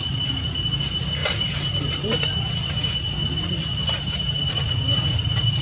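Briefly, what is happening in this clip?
Steady high-pitched insect drone, one even tone with a higher overtone, over a low background rumble.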